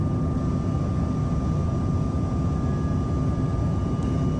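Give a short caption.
Steady cabin noise inside a Bombardier CRJ-900 in flight: a deep rush and drone from its rear-mounted GE CF34 turbofans and the airflow, with a constant high whine over it.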